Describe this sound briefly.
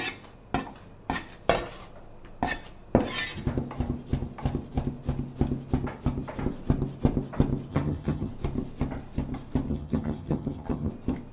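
Curved zırh mincing knife chopping ground meat on a cutting board.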